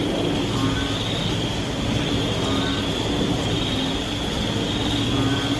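Moderate rain falling steadily, with frogs calling: a low croak repeated about once a second, short higher calls every couple of seconds, and a high call that swells and fades.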